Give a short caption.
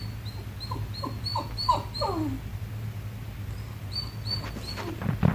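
Dog whining.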